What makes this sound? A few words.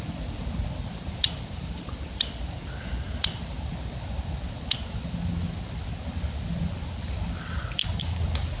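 pistol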